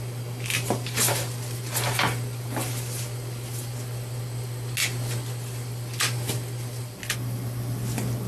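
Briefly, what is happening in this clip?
Scissors snipping through carnation stems.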